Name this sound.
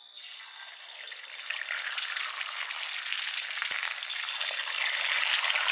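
frying eggs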